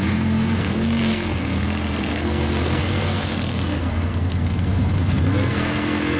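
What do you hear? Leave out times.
Mega mud truck's engine revving hard under load as it drives through a mud bog pit. The pitch climbs and drops back several times.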